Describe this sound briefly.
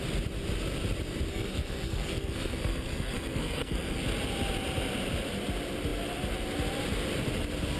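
Heavy wind rushing over a helmet-mounted camera on a DeWalt 84V electric go-kart at speed, with the kart's electric motor whining faintly underneath.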